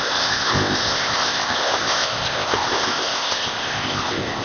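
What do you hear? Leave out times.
Floodwater flowing with a steady rushing noise.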